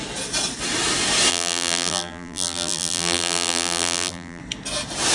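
Dry rubbing noise that swells and fades about three times.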